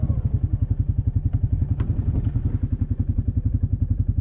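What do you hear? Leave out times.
Can-Am Outlander 700 Pro XU ATV engine running as it is ridden at easy throttle.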